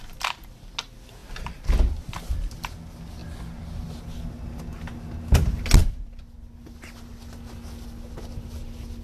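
A motel room door being unlatched and opened: a chain lock rattling and clicking, then two loud thumps about one and a half and five and a half seconds in as the door is handled. A steady low hum follows once outside.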